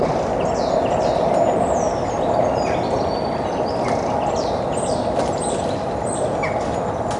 The Poplars High Street Elmfield Road
Under the eaves
the tit goes into its nest
traffic’s passing press
Electric gates and entry systems
from behind a wall
the smell of death
A runner
irritated at the van
parked across the pavement
18 March 2021, 09:24